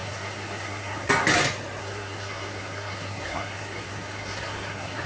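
Pork liver and bell pepper stir fry sizzling softly in a frying pan over a steady low hum. There is a short clatter of utensil on pan about a second in, then a few light knocks as a wooden spatula stirs the food.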